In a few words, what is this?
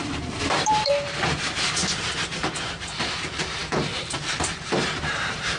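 handling objects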